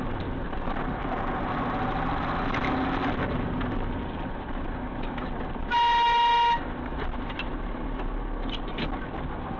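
Steady engine and road noise of a moving car, heard from inside the cabin. About five and a half seconds in comes one high beep lasting just under a second.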